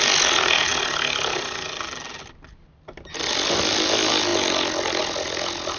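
Cordless screwdriver running in two stretches of about three seconds each, driving in two screws, with a short pause between them.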